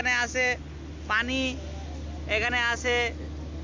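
A person speaking in short phrases over a steady low hum.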